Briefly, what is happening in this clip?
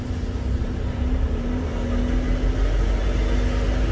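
Semi-truck engine running under way as the truck pulls out, heard from inside the cab as a loud, steady low rumble.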